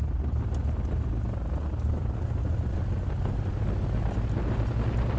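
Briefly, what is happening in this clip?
Cessna 182 Skylane's piston engine and propeller running steadily at low power on the ground, a constant low drone heard from inside the cabin.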